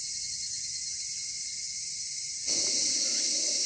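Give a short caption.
Summer forest ambience.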